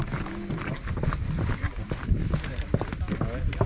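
Footsteps walking down a wooden ramp covered in rubber matting, a run of irregular steps and knocks, with voices talking in the background.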